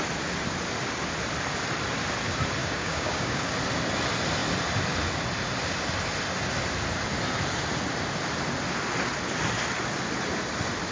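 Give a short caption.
Ocean surf breaking and foaming over a rocky shore.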